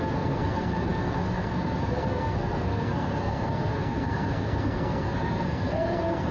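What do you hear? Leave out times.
Alstom NS-16 rubber-tyred metro train running, a steady rumble with its motors' whine held at an even pitch.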